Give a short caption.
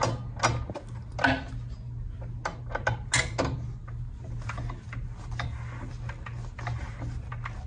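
Irregular small metal clicks and clinks as the cap and bolt holding a cutoff saw's diamond blade are tightened by hand, with a few sharper knocks, over a steady low hum.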